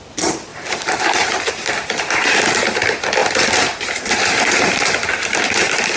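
Kraft paper wrapping crinkling and rustling as it is pulled open by hand, in an irregular crackly run that starts about half a second in after a single click.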